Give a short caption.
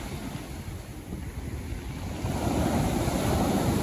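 Surf breaking and washing up the beach in swells.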